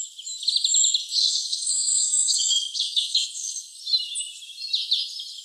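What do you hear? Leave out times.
Songbirds chirping and trilling in a dense, continuous chorus of overlapping calls, thin and high with no low sound beneath.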